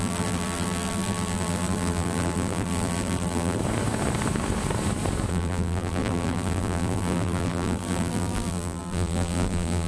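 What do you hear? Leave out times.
DJI Phantom quadcopter's four electric motors and propellers buzzing steadily in flight, heard from its own onboard camera, the pitch shifting as the throttle changes, with wind on the microphone.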